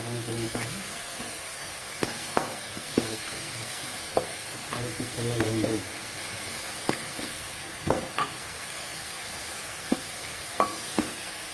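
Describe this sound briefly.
Shallots, tomato, garlic and curry leaves sizzling in oil in a metal pot while being sautéed, with a spatula scraping and clicking against the pot as they are stirred.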